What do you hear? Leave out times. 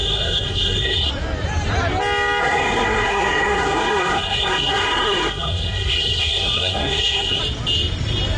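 Dense crowd chatter and shouting.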